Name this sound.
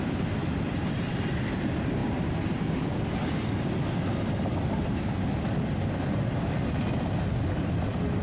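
freight train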